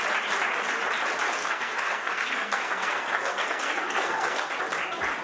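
A small audience applauding: steady clapping from many hands, easing slightly near the end.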